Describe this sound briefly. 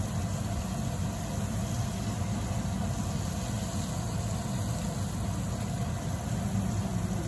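A steady low hum with an even rushing noise over it, unchanging throughout.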